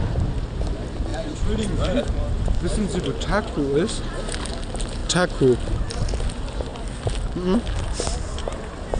Wissen Sie wo Takko ist? Große Bergstraße. 31.10.2009 - Große Bergstraße/Möbelhaus Moorfleet
Große Bergstraße 4